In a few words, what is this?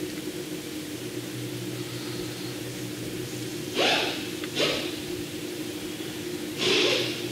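breathing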